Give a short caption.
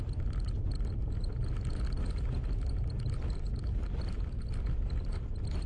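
Off-road 4x4 driving along a dirt track, heard from inside the cab: steady engine and drivetrain noise with tyre rumble.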